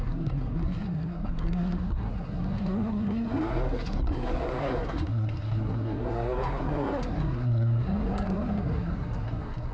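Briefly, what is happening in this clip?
Ford Fiesta ST150 rally car's 2.0-litre four-cylinder engine heard from inside the cabin, revving up and dropping back repeatedly through gear changes, with steady stretches between, over constant tyre and gravel noise.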